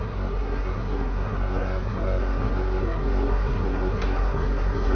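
Heavy diesel engine of an excavator running steadily, a low even hum, as its bucket works against a tipped tractor.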